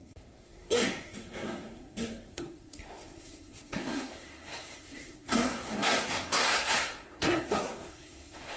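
Cooking utensils knocking and scraping on a flat iron dosa pan while wheat dosas are made: a string of separate knocks and scrapes, the busiest run about five and a half to seven seconds in.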